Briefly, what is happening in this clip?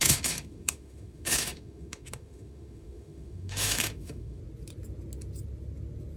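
Small plastic LEGO pieces being pried apart by hand: scattered faint clicks and snaps.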